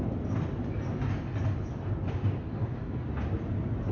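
Ghost-train car rolling along its track: a steady low rumble of the wheels, with irregular clicks and knocks.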